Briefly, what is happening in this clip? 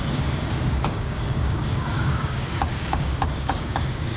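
Meat cleaver chopping meat on a thick round wooden chopping block.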